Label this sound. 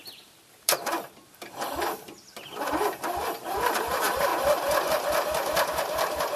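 engine starter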